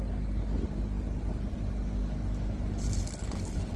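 Blackpool boat tram running along its track: a steady low rumble of the motors and wheels on the rails. About three seconds in, a sudden high hiss joins it.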